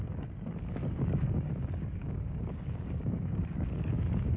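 Wood fire burning in the firebox of a wood-fired climbing kiln fed with red-pine slabs: a steady low rush with scattered small crackles.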